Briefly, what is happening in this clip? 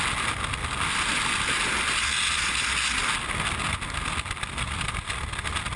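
Loud, steady rush of freefall wind buffeting the helmet camera's microphone, with no break throughout.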